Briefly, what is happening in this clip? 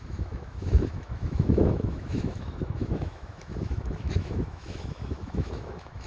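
Wind buffeting the phone's microphone in irregular gusts.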